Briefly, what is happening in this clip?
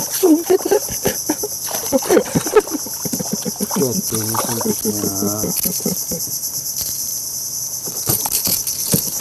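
Steady high-pitched chorus of insects, with scattered knocks and handling sounds over it.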